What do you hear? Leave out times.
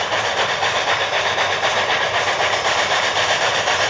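Steam locomotive hauling a passenger train, its exhaust and rolling wheels growing steadily louder as it approaches.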